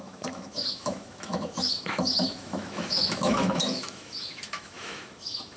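Hands working wires and multimeter probe leads at a microwave magnetron's filament terminals: an irregular run of small scratches, rustles and clicks as the leads are pulled off and the probes are fitted.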